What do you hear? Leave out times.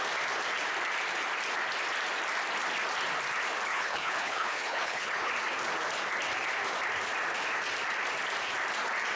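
A roomful of people applauding steadily.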